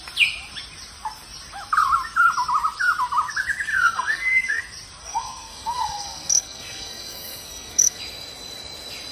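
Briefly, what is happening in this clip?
Birds singing in forest: repeated quick warbling phrases with sliding notes, coming in bursts with short gaps. A steady high insect drone runs underneath.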